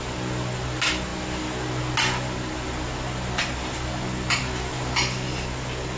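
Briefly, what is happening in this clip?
A spoon and fork clicking against plates and plastic food containers while eating, about six short sharp clicks at irregular intervals, over a steady low hum.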